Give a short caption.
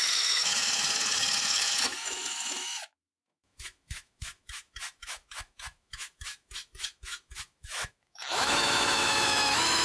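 A few clicks of a plastic drill bit case being opened.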